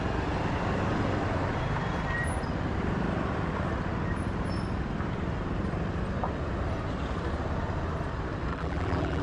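Motorcycle riding slowly through dense city traffic: its engine running steadily under the hum of surrounding scooters, motorcycles and cars, picked up by an action camera on the handlebar.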